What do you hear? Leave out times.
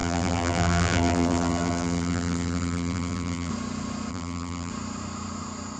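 Steady high-pitched droning of insects throughout.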